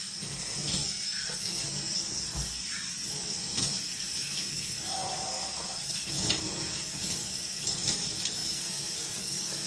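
Bathroom sink tap running steadily while someone splashes water on their face, with short splashes over the flow. The tap is shut off abruptly at the end.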